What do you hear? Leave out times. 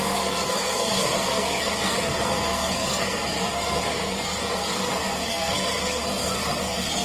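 Steam hissing from a Southern Railway Bulleid Battle of Britain class steam locomotive.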